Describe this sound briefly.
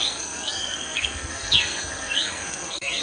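Red-capped cardinal (Bolivian subspecies, Paroaria gularis cervicalis) singing.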